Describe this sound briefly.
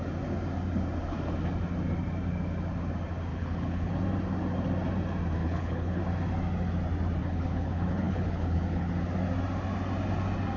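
Diesel engine of an XCMG amphibious excavator running steadily as it moves through the water, a low even drone.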